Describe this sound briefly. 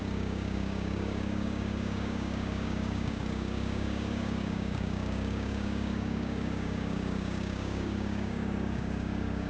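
A Cub Cadet lawn tractor's engine running steadily at an even pitch while the tractor is driven.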